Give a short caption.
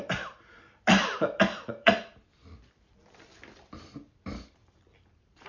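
A man coughing.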